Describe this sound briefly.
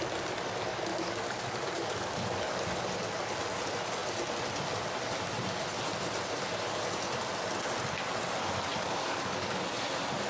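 Model train running on the layout: a steady rushing rattle of small wheels rolling over the track.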